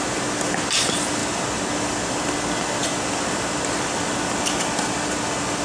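Tennis rally on a hard court: a brief scuffing burst about half a second in and a few faint sharp knocks of ball on racket, over a steady background hiss with a low hum.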